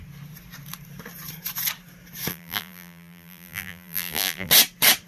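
Zipper on a fursuit body being worked by hand: faint rustling of fur and fabric, then about six quick rasps of the zipper being pulled in short strokes in the last two seconds.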